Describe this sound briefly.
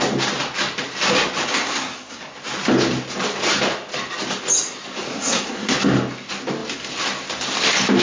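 Plastic stretch wrap being pulled off its roll and wound around a tall refrigerator: repeated crackling and rustling of the film with each pull, and a few short high squeals.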